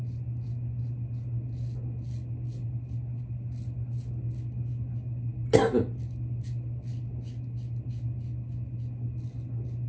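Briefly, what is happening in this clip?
A double-edge safety razor scraping through lathered stubble in short strokes, heard as faint crackly ticks over a steady low hum.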